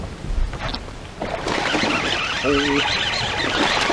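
Water splashing and churning at the surface as a largemouth bass takes a topwater frog lure and thrashes on the line. It starts suddenly about one and a half seconds in and continues.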